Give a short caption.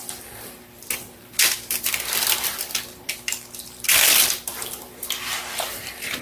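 Plastic sheeting crinkling and rustling in irregular bursts as a gloved hand scrubs a salt-fired ceramic piece with a wet sponge.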